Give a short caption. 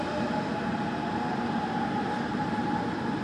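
Gwangju Metro Line 1 subway train pulling out of an underground station and speeding up into the tunnel, heard from inside the car. Steady running noise throughout.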